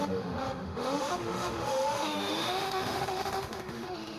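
Two drag cars, one a Nissan Skyline R34, launching off the start line and accelerating hard, their engine notes climbing, dropping back at each gear change and climbing again.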